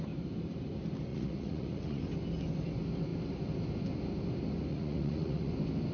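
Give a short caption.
Jet airliner's engines at takeoff thrust heard from inside the cabin, with the rumble of the wheels rolling on the runway.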